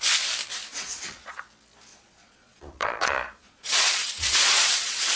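Thin plastic grocery bag rustling and crinkling as it is handled, in two spells, with two sharp knocks about three seconds in.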